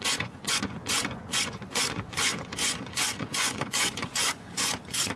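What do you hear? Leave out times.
Hand ratchet with an 8 mm socket backing out a screw.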